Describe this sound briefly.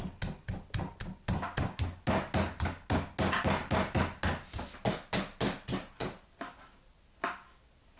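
Kitchen knife dicing a yellow bell pepper on a wooden cutting board.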